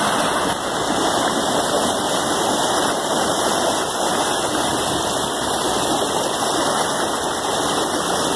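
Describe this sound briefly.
Swollen, flood-stage river rushing past a bridge in a steady, loud wash of water noise, with floodwater churning white against the stone abutment.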